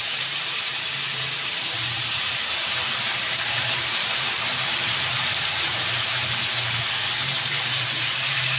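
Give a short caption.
Pork sizzling in a hot wok while liquid is poured in from a bottle, a steady hiss.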